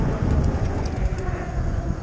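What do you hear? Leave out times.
Electric bike riding fast on a concrete path: wind rumbling on the microphone and tyre noise, with a whine that slowly drifts up and down in pitch.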